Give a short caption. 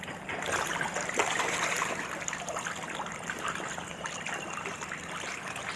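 A crowd of fish splashing and churning the water's surface as they feed.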